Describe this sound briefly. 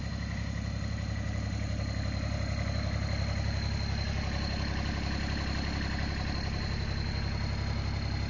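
Kubota RTV 1100's three-cylinder diesel engine idling steadily, a low, even rumble.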